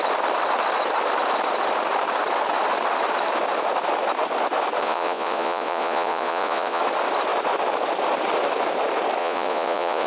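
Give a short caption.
Rotax 912 flat-four aircraft engine and propeller running steadily just after a cold start, the choke released and the throttle cracked slightly open.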